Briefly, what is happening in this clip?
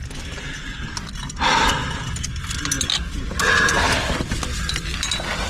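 Metal climbing gear (carabiners and camming devices) clinking and clicking in many short, uneven bursts, with hands and clothing scraping on sandstone as a climber works up a chimney and places protection.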